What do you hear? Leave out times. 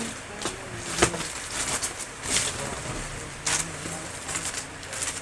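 Pigeons cooing repeatedly in the background, in short low calls. Frequent sharp clicks and knocks of items being handled at a shop counter.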